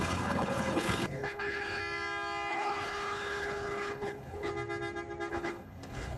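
Off-road buggy engines running, then a vehicle horn blown in one long steady blast of about three seconds, followed by a string of short toots, with engines running again near the end.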